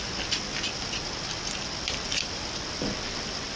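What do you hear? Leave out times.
A few faint wet ticks and drips as fingers pull the guts from small dace over a stainless-steel sink.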